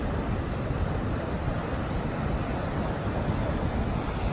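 Sea surf breaking and washing in, a steady rushing noise, with wind buffeting the microphone.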